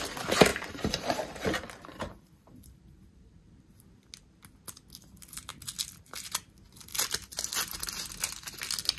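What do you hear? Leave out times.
Kinder Surprise chocolate eggs being unwrapped: their thin foil wrappers crinkle and tear in bursts, with short quiet pauses and a few sharp clicks between them.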